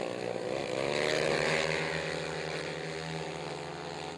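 Engines of two racing quad ATVs at high revs, their pitch rising and falling as the riders work the throttle through the turn. Loudest in the first couple of seconds, then fading as they pull away down the straight.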